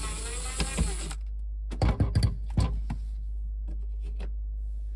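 A cordless screwdriver whirs for about a second and a half, backing out the Phillips screw on the refrigerator's water filter head housing. A few sharp clicks and knocks follow, over a steady low hum.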